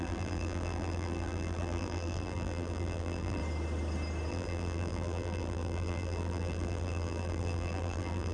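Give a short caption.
Borewell drilling rig running at a steady, unbroken drone while drilling, with water spraying out around the drill pipe at the bore head: the bore has struck water.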